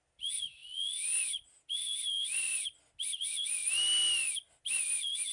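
A hand-held pigeon whistle blown in four blasts, each wavering in pitch and bending down at its end. It is a fancier's call signal to her pigeon, made to imitate the bird's own cry.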